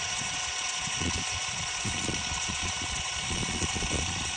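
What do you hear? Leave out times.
Ryobi cordless power tool's electric motor running unloaded with a steady, high multi-tone whine, while water spray hisses and splashes over the tool and its bare battery board.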